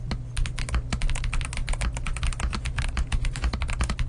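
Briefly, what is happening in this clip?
Fast, continuous typing on a WhiteFox Eclipse mechanical keyboard in a plastic LoPro case, with Moondrop Tessence tactile switches and Ghost Judges Bow keycaps: a dense, steady stream of keystroke clacks.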